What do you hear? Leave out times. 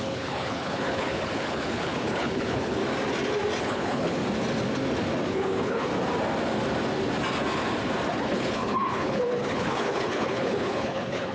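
Freight train's covered hopper cars rolling past close by, steel wheels rumbling and clicking over the rail joints in a steady, continuous passage.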